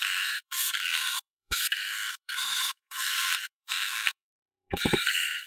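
Seven short strokes of a marker pen drawing on paper, each about half a second long, separated by silent gaps. The last stroke starts with a low knock.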